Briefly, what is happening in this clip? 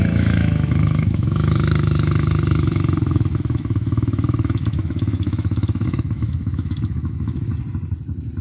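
Dirt bike engines running steadily.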